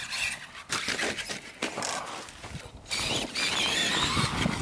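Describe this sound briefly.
Traxxas Summit RC truck's electric motor and gearbox whining, rising and falling in pitch with the throttle and dropping off briefly several times, with the tyres spinning on snow and ice.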